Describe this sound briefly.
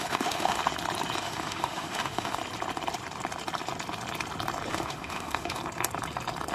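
Boiling water poured in a steady stream into a stainless steel bowl, splashing and churning as the bowl fills.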